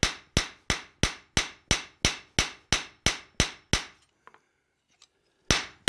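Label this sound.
hammer on anvil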